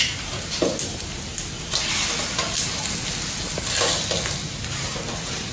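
Metal barbecue skewers and tongs clinking now and then over a low, steady sizzle of mutton cooking on a charcoal grill.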